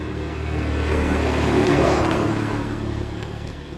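A road vehicle passing by: its noise swells over about a second and a half, peaks, and fades away again.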